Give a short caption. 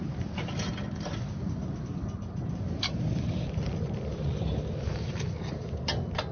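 Handling noise of a padded heated vest.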